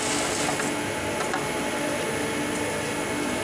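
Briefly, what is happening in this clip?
eGen CR-Alpha pyrolysis unit's machinery running steadily, a mix of motor hum and mechanical clatter. Wood chips are tipped into the feed hopper a few times, each a brief rushing pour.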